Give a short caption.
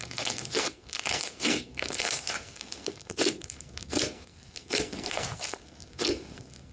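Hands kneading, pressing and stretching glossy slime: irregular wet pops, clicks and crackles of trapped air squeezed out of it, in clusters with a few short pauses.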